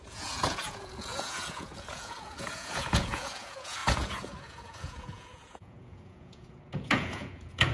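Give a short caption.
Bicycles being ridden hard on concrete: tyres rolling, with a series of sharp thuds and clatters as the bikes land and hit the ground.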